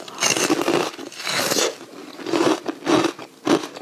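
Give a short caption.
Frozen ice slabs being bitten and chewed.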